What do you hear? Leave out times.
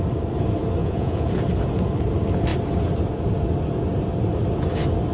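Hotel air-conditioning unit running: a steady low drone with a constant hum tone, and a few faint clicks scattered through it.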